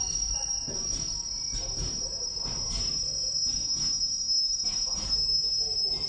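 Container freight train's loaded flat wagons rolling past: a low rumble with a steady high-pitched wheel squeal, and repeated sharp knocks from the wheels as the wagons go by.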